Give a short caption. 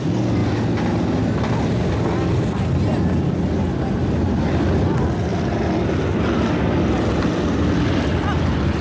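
Several hobby stock race cars' engines running steadily as the pack circles a dirt oval, with spectators' voices chattering nearby.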